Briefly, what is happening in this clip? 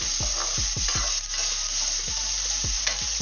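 Chopped onion, tomato and capsicum sizzling in oil in a metal kadai while a metal spoon stirs them, scraping against the pan many times at an irregular pace over the steady hiss of frying.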